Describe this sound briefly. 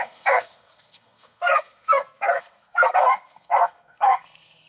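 Beagles giving tongue on a rabbit's scent.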